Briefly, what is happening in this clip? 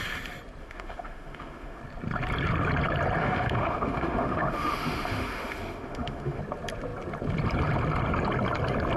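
Scuba diver breathing through a regulator underwater: a short hiss on each inhalation.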